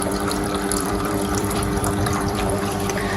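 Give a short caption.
Desktop filament extrusion line running, its puller and winder motors giving a steady hum of a few held tones over an even hiss.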